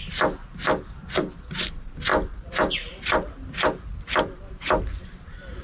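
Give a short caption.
Knife slicing a cucumber into rounds on a thick wooden plank.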